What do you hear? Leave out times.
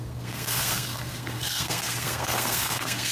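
Book pages being turned by hand.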